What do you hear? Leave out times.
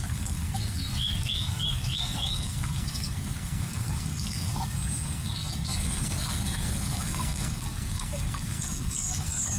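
Water trickling and flowing steadily.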